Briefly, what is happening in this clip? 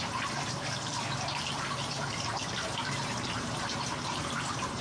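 Water dripping: many light, irregular ticks over a faint steady low hum.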